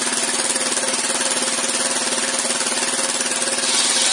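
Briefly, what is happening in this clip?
Engine-driven sawmill circular saw: the engine runs steadily while the blade rips planks lengthwise.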